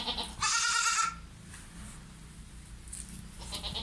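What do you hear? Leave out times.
A newborn goat kid bleating over and over for its mother.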